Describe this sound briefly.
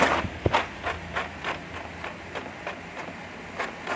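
Epson inkjet printer printing: the print-head carriage shuttles back and forth and the paper feed steps, making a steady run of quick, regular clicks.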